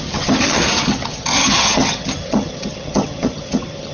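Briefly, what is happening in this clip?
A bag rustling and crinkling as it is handled.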